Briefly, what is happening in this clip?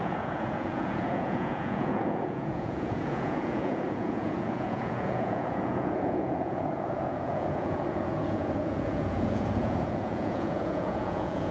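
McDonnell Douglas MD-82's two rear-mounted Pratt & Whitney JT8D turbofans at takeoff thrust as the jet rolls, lifts off and climbs away: a loud, steady jet noise.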